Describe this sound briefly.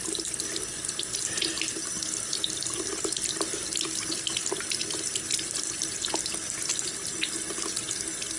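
Bathroom faucet turned on and running steadily into a sink, the stream splashing over a small dog figurine held under it and draining into the basin.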